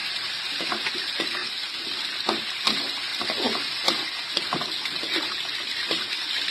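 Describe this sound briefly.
Stir-frying in a metal wok: a steady sizzle of chicken gizzards, livers and vegetables.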